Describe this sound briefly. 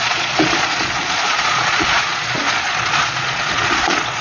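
Pasta with vegetables and scrambled egg sizzling in a nonstick frying pan as it is stirred and tossed with a spatula, with frequent small scrapes and clicks of the spatula against the pan.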